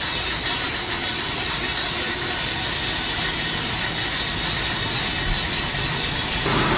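Hand file rasping back and forth across a steel bolo blade. Near the end the rasping cuts off suddenly, leaving a lower, duller noise.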